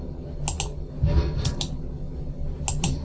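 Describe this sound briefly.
Computer mouse button clicks, quiet and sharp: a single click.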